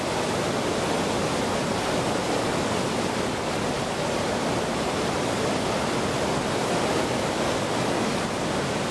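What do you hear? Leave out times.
River whitewater rushing over the lip of a large waterfall: a steady, loud rush of water with no breaks.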